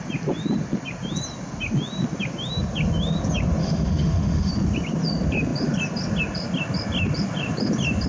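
Small birds chirping in quick, dense runs of short high notes, over a steady low rumble that swells and fades.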